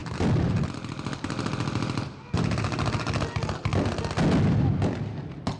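Rapid rifle fire, many shots in quick succession in long runs, with a short break about two seconds in.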